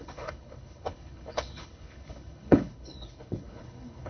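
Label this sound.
TV panel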